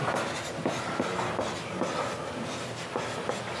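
Chalk writing on a blackboard: a run of faint, sharp, irregularly spaced taps as strokes are written.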